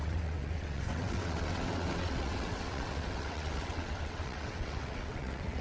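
Sea waves washing in over and around shoreline rocks, a steady surf wash that swells slightly about a second in. Wind on the microphone adds a low rumble underneath.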